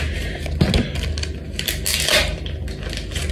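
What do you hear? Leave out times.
A paper envelope and the cards inside it being handled by hand: rustling and crinkling with several sharp snaps.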